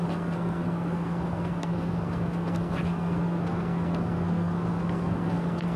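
A steady low mechanical hum with a constant drone under an even rushing noise, with a few scattered light taps of footsteps on concrete.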